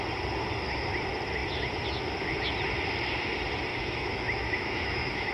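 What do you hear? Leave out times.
Steady outdoor insect chorus, a constant high-pitched chirring, over a low steady background rumble.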